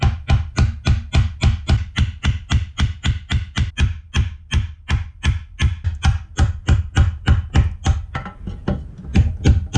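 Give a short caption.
Makita angle grinder cutting and grinding steel, in several short stretches.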